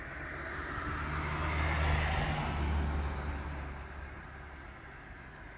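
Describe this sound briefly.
A road vehicle drives past close by.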